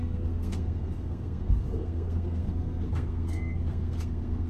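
Mitsubishi Fuso Aerostar city bus's diesel engine idling with a steady low hum, heard inside the cabin, with a few short sharp clicks scattered through.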